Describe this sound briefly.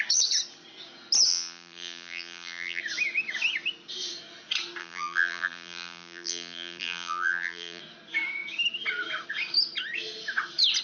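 Caged white-rumped shama singing: a long, varied run of short whistled notes and chirps sweeping up and down, almost without a pause.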